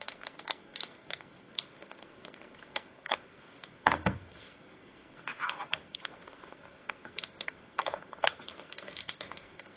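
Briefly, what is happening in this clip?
Screwdriver prying at the glued plastic top jaw of a Teddy Ruxpin toy's head: irregular small clicks, taps and scrapes of metal against hard plastic.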